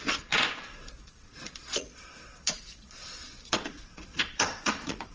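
Scattered sharp clicks and light knocks, about a dozen, irregularly spaced, with the loudest just under half a second in and near four and a half seconds in: the speedometer cable and its firewall grommet being worked loose by hand at a car's firewall.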